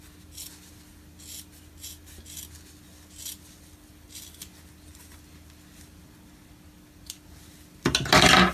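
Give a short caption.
Fabric rustling and scratching in short, faint strokes as a sewn cotton pocket is turned right side out and its corners are pushed out with the tip of small scissors.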